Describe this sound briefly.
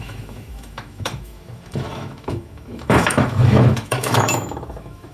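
Heavy steel parts of a LOMO Kinap 4A32 loudspeaker's magnet assembly clanking together on a wooden workbench.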